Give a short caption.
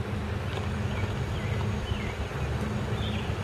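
Wind buffeting the microphone as a steady low rumble.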